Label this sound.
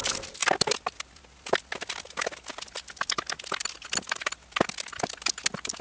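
assembly clatter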